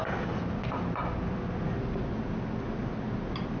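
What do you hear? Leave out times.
Wooden spoon scraping and knocking against a stainless steel mixing bowl while a grain salad is served into a glass bowl.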